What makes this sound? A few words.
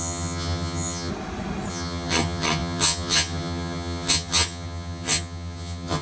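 hammer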